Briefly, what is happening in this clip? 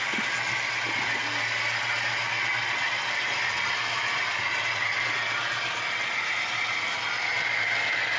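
Model train running along the layout's track, a steady mechanical whir and clatter of the locomotive's drive and the wheels on the rails.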